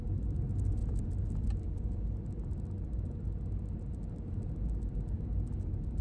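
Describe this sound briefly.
Car driving along a paved road: a steady low rumble of engine and tyre noise.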